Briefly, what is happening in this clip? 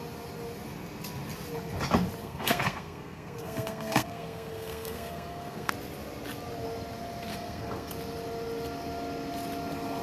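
JCB 3DX backhoe loader's diesel engine running under load while the backhoe digs, with a steady whine that steps up and down in pitch as the arm works.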